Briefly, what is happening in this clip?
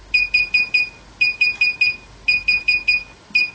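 DJI Inspire 1 remote controller beeping during a firmware install.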